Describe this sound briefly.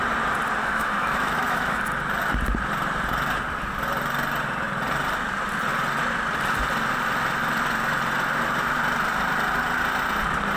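Go-kart engine running continuously, heard from onboard the kart, its note swelling and easing as the kart drives through the corners, with a few faint knocks.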